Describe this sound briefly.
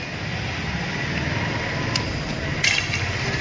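An archery shot from a wooden recurve bow.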